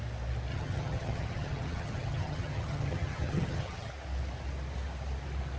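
Rushing water of a mountain trout creek, a steady noise, with a low rumble underneath.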